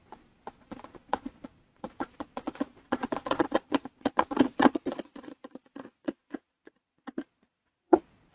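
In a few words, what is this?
hand tools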